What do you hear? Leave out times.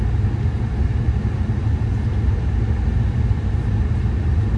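Wind gusting against the tent: a steady, heavy low rumble that keeps surging and easing.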